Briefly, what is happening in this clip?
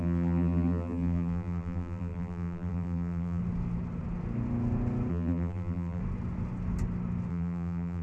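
Subaru BRZ's 2.0-litre flat-four engine through a Corsa cat-back exhaust and intake, heard from the driver's seat while driving: the engine note climbs and falls several times as the revs change.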